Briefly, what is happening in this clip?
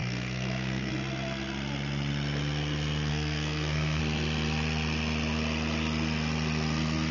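Diesel tractor engine labouring at full throttle under heavy load, pulling against another tractor chained to it in a tug-of-war. The pitch holds steady.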